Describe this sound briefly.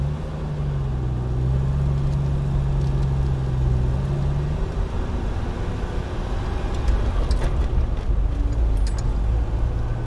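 Car driving at road speed.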